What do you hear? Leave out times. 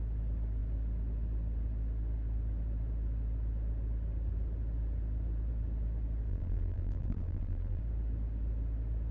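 Steady low rumble of a car driving at road speed, tyre and engine noise heard from inside the cabin.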